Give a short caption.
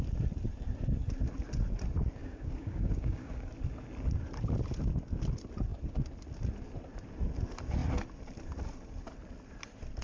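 Wind buffeting the microphone on a fast mountain-bike descent, with a steady low rumble of tyres on a dirt trail and frequent knocks and rattles from the bike over bumps.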